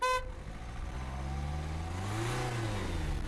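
A short car horn beep, then a car driving past over street traffic rumble, its engine note rising and then falling as it goes by.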